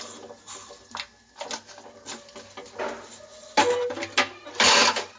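Mustard seeds crackling and popping in hot oil in a small tempering pan, as irregular sharp pops and clicks, with a louder sizzling burst about four and a half seconds in. Small bowls clink as they are handled.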